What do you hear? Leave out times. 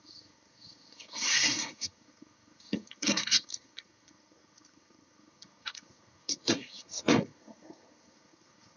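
Hand-crafting sounds of scissors snipping ribbon, a hot glue gun being worked and fabric being handled and pressed. They come as about ten brief clicks and rustles spaced irregularly over a faint, steady low rumble.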